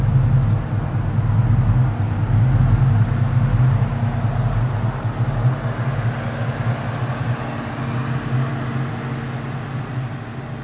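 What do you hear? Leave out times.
A 1965 Ford Mustang fastback's engine accelerating.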